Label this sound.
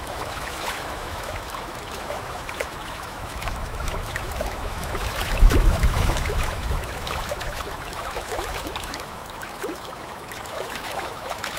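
water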